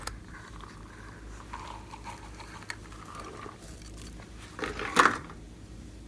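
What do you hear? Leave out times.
Small plastic containers being handled by hand.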